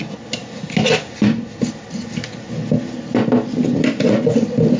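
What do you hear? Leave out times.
Hands assembling a 3D-printed plastic microscope stage with metal screws and a screwdriver.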